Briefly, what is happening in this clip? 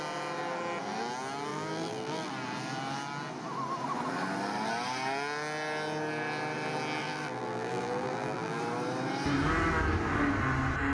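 A pack of two-stroke racing Vespa scooters accelerating away from a race start and running through the gears, many engines revving over one another, rising and falling in pitch.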